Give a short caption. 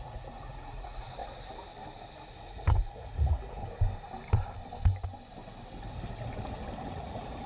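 Underwater scuba-dive sound: the steady hiss and gurgle of regulator breathing and exhaled bubbles.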